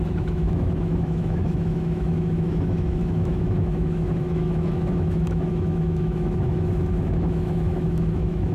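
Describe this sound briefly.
Airbus A320's CFM56 turbofan engines running at taxi power, heard from inside the cabin by the wing: a steady drone with a few constant hums over a low rumble.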